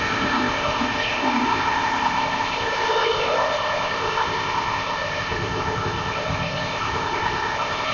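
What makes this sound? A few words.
siren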